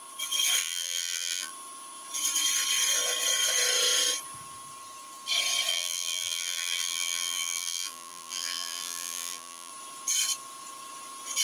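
Turning tool cutting into a spinning wooden goblet on a wood lathe, shaping the thin stem: a series of hissing cuts, each lasting a second or two, with short pauses between them and a faint steady whine underneath.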